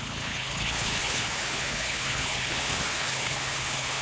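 Honda-engined petrol pressure washer with a Tomahawk pump running steadily, its engine hum under the hiss of the high-pressure water jet rinsing a car.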